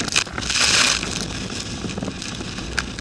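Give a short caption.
Gale-force wind, about 50 knots, blasting a windsurf board's camera microphone, over the rush of water and spray as the board sails fast through chop.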